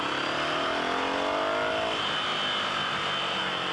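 Ducati Scrambler 800's air-cooled L-twin engine pulling under acceleration, its note rising steadily for about two seconds and then dropping abruptly before it runs on steadier, over rushing wind noise.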